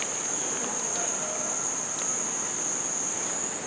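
Steady, high-pitched drone of insects, one unbroken tone that holds level throughout.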